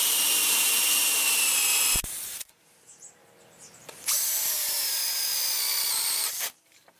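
Handheld power drill with a 12 mm spade bit boring holes in a timber board: two runs of a steady high whine, the first stopping about two seconds in and the second starting about four seconds in and stopping near the end.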